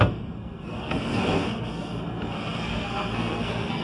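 A large sheet panel rolling forward over the steel rollers of a shop panel cart and saw infeed, a short knock just after the start and then a steady rolling hiss from about a second in.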